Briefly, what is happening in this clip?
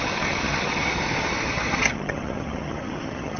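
Steady, faint outdoor background hiss of a calm, still neighbourhood.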